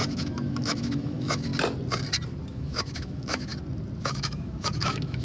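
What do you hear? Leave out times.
Kitchen knife chopping fresh coriander on a wooden cutting board.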